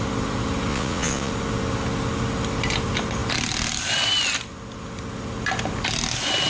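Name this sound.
impact wrench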